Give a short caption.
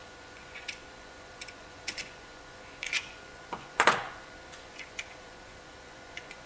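Scattered small clicks and taps of hands fitting a wire loop into a brass-terminal circuit-board test fixture.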